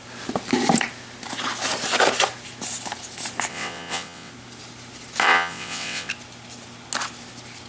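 A sealed trading-card box being opened by hand: the stiff cardboard lid lifted and the cards inside pulled out, with scattered taps, rustles and light clicks. One sharp, loud click comes about five seconds in.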